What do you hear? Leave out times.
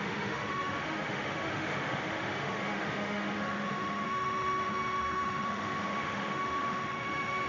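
Ship's engine-room machinery running: a loud, steady roar with a low hum and a high whine that comes and goes.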